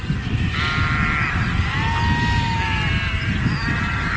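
Several sheep bleating, about four wavering calls, one after another and overlapping.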